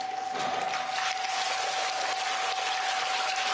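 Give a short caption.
Beer gushing into an open fermenting vat through the inlet at its bottom, splashing and foaming as the vat fills.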